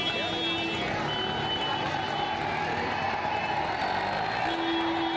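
Vehicle horns honking several times at different pitches, including a longer low honk near the end, over the loud babble of a large crowd and street traffic.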